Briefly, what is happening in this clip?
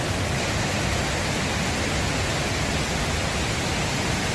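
Steady rush of a river running after heavy rains, an even roar of water.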